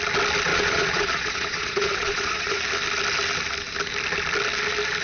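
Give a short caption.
Fire hose nozzle spraying a high-pressure water stream: a loud, steady rushing hiss with a steady hum underneath, and a few brief low knocks from handling.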